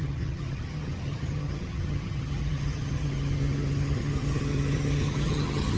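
Steady low rumble of a motor vehicle's engine running nearby, growing a little louder in the last couple of seconds.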